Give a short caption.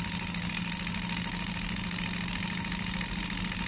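Small air-cooled metal Stirling engine running steadily over an alcohol burner, its flywheel and propeller fan spinning.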